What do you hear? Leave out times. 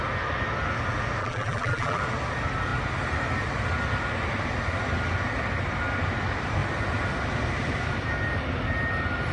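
Komatsu crawler bulldozers' diesel engines running under load as they push dirt. Backup alarms beep steadily at two different pitches.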